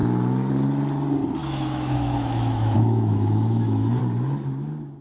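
Sports car engine running as the car drives off, a deep steady drone whose pitch sags slightly and then climbs a little near the end before the sound cuts off suddenly.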